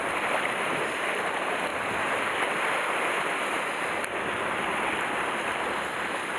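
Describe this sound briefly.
Sea surf washing against shore rocks, with wind, a steady rushing noise.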